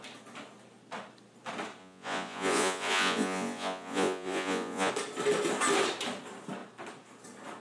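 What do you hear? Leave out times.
A puppy knocking a cup about against the bars of a metal wire crate: a run of irregular clattering knocks and rattles.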